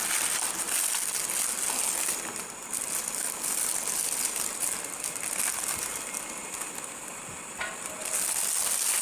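Clear plastic packaging crinkling and rustling as a small speaker is unwrapped from it by hand, with a louder burst of crinkling about eight and a half seconds in.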